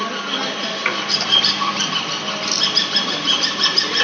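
Stick (shielded metal arc) welding: the electrode's arc crackles and sputters irregularly. It starts with a sharp click about a second in and grows denser after a few seconds, over a faint steady hum.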